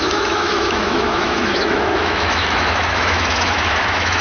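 Lakeside outdoor ambience: scattered short bird chirps over a steady low background rumble, with a rapid, high-pitched ticking trill coming in about halfway through.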